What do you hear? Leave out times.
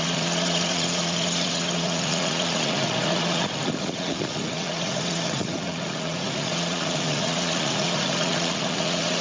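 Lamborghini Aventador's V12 engine idling steadily, a constant low hum with no revs.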